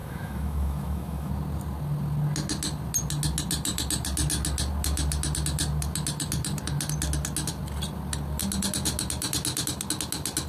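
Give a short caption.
Steel palette knife mixing and spreading thick acrylic paint on paper.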